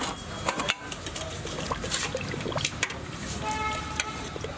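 Steel ladle stirring and scooping thin gravy in a steel pot: liquid sloshing and pouring back, with clinks of the ladle and a steel lid against the pots. A brief pitched tone sounds about three and a half seconds in.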